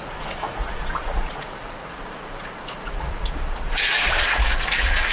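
Water dripping and splashing in a shallow pan as a large fish fillet is washed in warm water to take away its fishy smell. It starts with light drips, then splashes loudly from about four seconds in as the fish is plunged and rubbed in the water.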